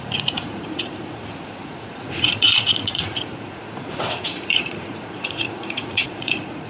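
Light clicks and ticks of a plastic handlebar clamp being unscrewed and taken apart by hand, with its small metal bolt and nut set down, in scattered clusters that are busiest about two and a half seconds in.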